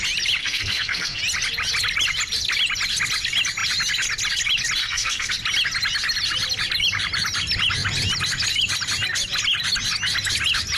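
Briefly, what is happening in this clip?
Dense chorus of many small songbirds chirping and trilling over one another without a break: a mixed-species "noisy birds" lure recording (suara pikat) of the kind played to draw wild birds in.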